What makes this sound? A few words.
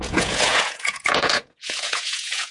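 bubble wrap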